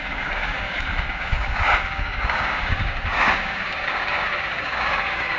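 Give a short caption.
KAMAZ truck's diesel engine running as the truck creeps slowly over rutted ice.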